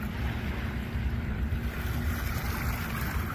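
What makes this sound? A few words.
wind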